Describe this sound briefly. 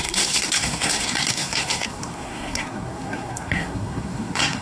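A wooden spatula scraping and tapping in a glass bowl of yogurt cream.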